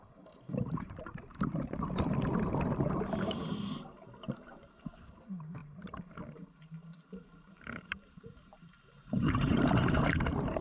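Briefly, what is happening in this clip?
Scuba diver breathing through a regulator underwater.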